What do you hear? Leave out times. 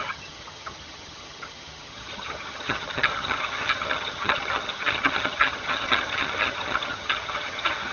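Small ripples lapping and slapping against a small boat's hull as it drifts slowly.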